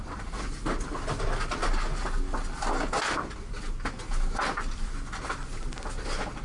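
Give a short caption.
Cardboard trading cards being slid and flicked off a hand-held stack one at a time: soft scattered rustles and flicks, over a faint steady low hum.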